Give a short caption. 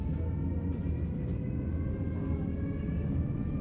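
M23 tram running along the street, heard from inside: a steady low rumble of wheels on rail, with the whine of its motors slowly rising in pitch as it picks up speed, and a few sharp clicks from the track.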